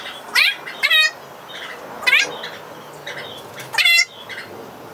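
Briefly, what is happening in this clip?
About seven short animal cries, each rising sharply in pitch, some coming in quick pairs.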